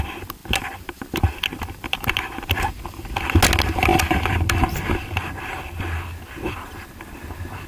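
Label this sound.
wind noise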